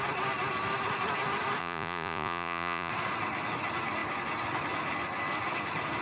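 Traxxas TRX-4M RC crawler driving along a dirt trail, heard from a camera mounted on the car: the steady whine of its small electric motor and geared drivetrain, wavering in pitch with the throttle, over the noise of the tyres on dirt and grass.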